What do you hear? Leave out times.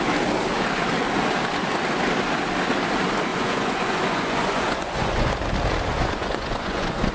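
Wind buffeting the microphone at the open window of a moving vehicle driving over sand, with engine and tyre rumble underneath.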